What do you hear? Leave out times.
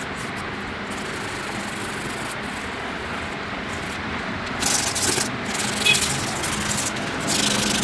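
Hand sanding of hardened filler on a broken racket frame being repaired.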